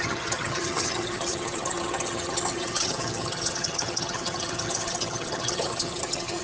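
Aquarium filter running: water trickling and splashing steadily into the tank over a constant low motor hum, with a few sharp drip-like ticks.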